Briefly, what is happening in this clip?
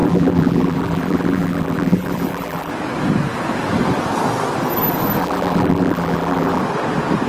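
Cars passing through a roundabout close by, their engine and tyre noise rising and falling as each goes past, with wind buffeting the microphone.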